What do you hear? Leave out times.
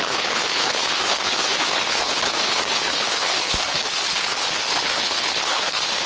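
Steady rain falling, an even hiss of drops.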